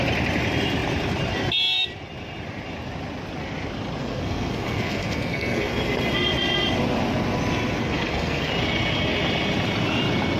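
Convoy of cars and SUVs driving past with a steady run of engine and tyre noise, and car horns tooting: one short loud toot about one and a half seconds in, and more toots around the middle and toward the end.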